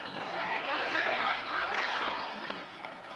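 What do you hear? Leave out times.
Indoor ball hockey play: indistinct shouting and talk from players and onlookers.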